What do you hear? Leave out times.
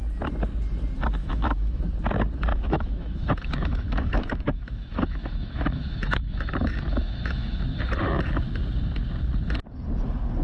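Strong wind buffeting an action camera's microphone, with water rushing and splashing against a windsurf board planing through choppy sea.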